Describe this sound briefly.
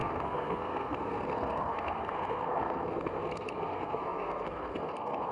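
Model railway coach wheels rolling on the track, heard from on board the train: scattered clicks over rail joints and points as the train gets under way.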